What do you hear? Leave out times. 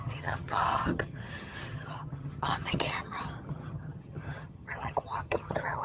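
A person whispering quietly, with a faint low hum that comes and goes in the background.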